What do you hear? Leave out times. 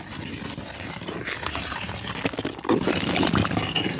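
A large pot of milk payasam cooking: liquid splashing and bubbling as a stream of water is poured in and the mixture is stirred.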